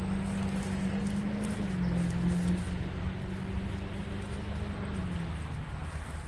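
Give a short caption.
Steady road-traffic noise.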